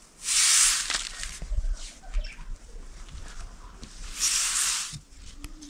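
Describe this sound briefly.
Straw broom sweeping a concrete floor.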